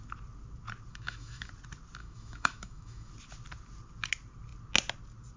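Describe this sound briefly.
Burga plastic phone case being pressed and snapped onto an iPhone: a run of small clicks and creaks.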